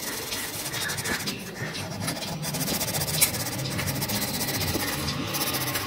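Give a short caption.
Green crayon rubbed back and forth on paper, colouring in a band of a drawing with steady strokes.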